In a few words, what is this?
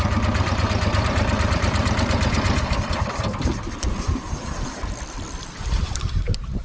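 boat engine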